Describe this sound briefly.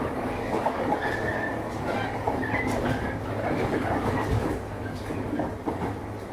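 JR East 115 series electric train running, heard from on board: a steady rolling and motor noise with a low hum and wheels clicking now and then over rail joints.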